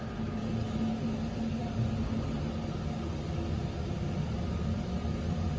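KONE passenger elevator car travelling down between floors, giving a steady low hum with a faint even tone in it.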